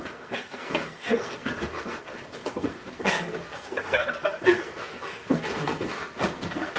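Hard panting and breathing of people running, with scattered short thumps and scuffs.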